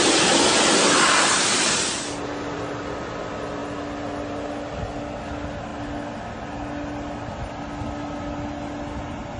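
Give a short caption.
Pressure-washer spray hissing loudly against a car's bodywork, swelling and easing as the jet moves.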